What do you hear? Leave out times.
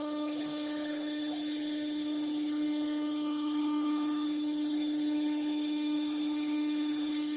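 CNC router spindle running at a steady, unchanging pitch as its cutter carves a relief pattern into a wooden door panel. The sound is an even whine mixed with the rasp of the bit cutting wood.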